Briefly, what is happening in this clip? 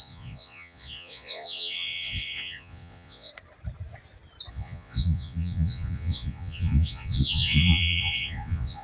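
Small songbirds chirping continuously in quick high notes.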